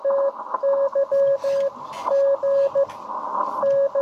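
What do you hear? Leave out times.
Morse code (CW) tones from an amateur radio transceiver's speaker, a keyed beep of about 600 Hz over band static.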